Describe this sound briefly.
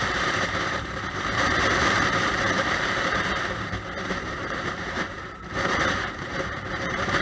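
Honda Shadow VT600 V-twin motorcycle riding along a road, its engine under a steady rush of wind and road noise picked up by a helmet-mounted camera.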